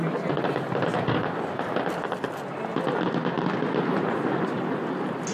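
Fireworks going off: a dense, irregular run of sharp pops and crackles, growing louder near the end.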